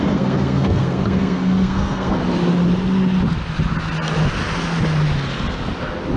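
Outboard engines of RNLI inshore lifeboats running at speed close inshore, a steady drone whose pitch shifts a little as the boats manoeuvre. Wind on the microphone and waves breaking on shingle underneath.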